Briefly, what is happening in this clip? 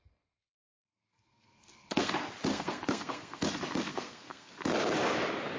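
A 25 mm, 25-shot firework battery firing white strobe stars.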